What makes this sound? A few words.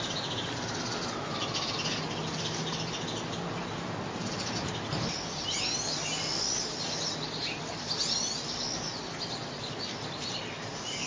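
bird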